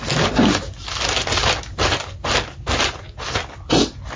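Irregular rubbing and scraping strokes of art materials being worked over a paper page, with a sharper knock about four seconds in.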